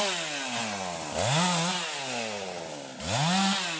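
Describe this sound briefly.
Husqvarna 390 XP two-stroke chainsaw cutting up a felled teak tree.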